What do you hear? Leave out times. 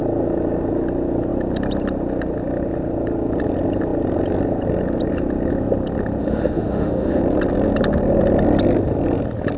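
Honda TRX 400EX quad's single-cylinder four-stroke engine running under load, its pitch rising and falling with the throttle as it works through mud and brush, with scattered knocks and clatter from the rough ride.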